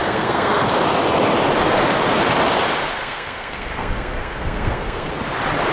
Agiofaraggo Canyon Footpath, Festos, Greece - Waves on pebbles in Agiofarago (best)
The interaction of the water with the pebbles has been captured in this recording.
16 August